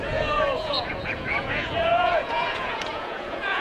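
Many voices from spectators and players calling and shouting at once, overlapping into a babble, with a short sharp click about two and a half seconds in.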